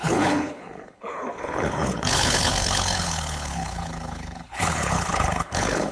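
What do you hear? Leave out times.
Tiger roaring again and again: a run of long, loud roars separated by short pauses.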